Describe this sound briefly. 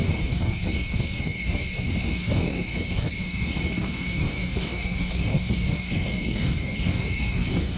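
Steady rumble of the fishing boat's engine, with the high, even whine of an electric fishing reel winding in line.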